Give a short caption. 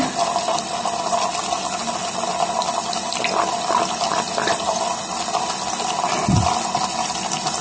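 Tap water running steadily in a thin stream into a sink basin.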